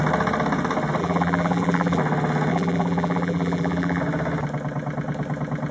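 Wilesco D16 model steam engine running at speed in reverse, its cylinder puffing in a rapid, even chuff. The beat eases slightly about four and a half seconds in.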